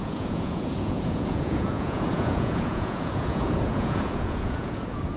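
Ocean surf washing onto the beach, a steady rush of noise, with wind buffeting the microphone.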